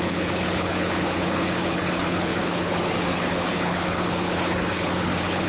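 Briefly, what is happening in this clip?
Terex Pegson 4242SR tracked mobile crusher working limestone: a steady heavy diesel drone under a dense clatter of rock going through the machine.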